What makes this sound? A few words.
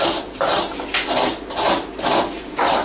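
coconut scraping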